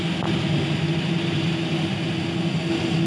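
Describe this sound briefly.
Steady jet aircraft rumble with a constant droning hum, muffled through terminal window glass, flat in level throughout, with a few sharp clicks scattered through it.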